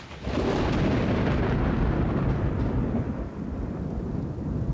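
A deep rolling rumble that swells up about half a second in, with a hiss on top that fades away over the next few seconds while the low rumble carries on.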